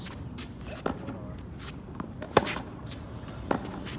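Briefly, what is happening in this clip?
Tennis balls struck with racquets in a crosscourt forehand rally.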